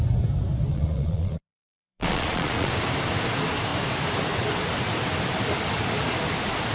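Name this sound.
hiss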